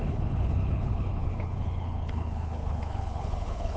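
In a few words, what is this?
scooter ride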